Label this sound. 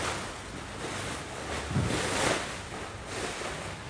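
plastic bag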